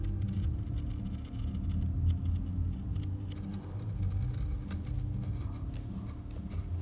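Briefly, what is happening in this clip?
A steady low rumble, with faint scratching of a pen on paper over it.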